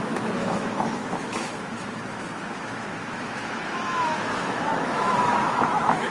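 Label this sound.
traffic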